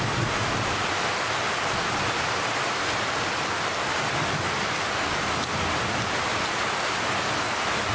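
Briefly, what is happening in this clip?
Steady rain falling in a thunderstorm, a constant hiss with no pauses.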